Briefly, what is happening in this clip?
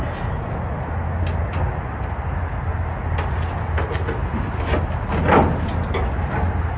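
Utensils knocking and scraping against a grill's cooking grate as a whole smoked turkey is rotated.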